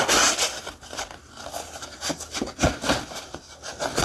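Scissors snipping through paper in a few short, irregular cuts, with a brief rustle of paper at the start; the loudest snip comes a little after three seconds in.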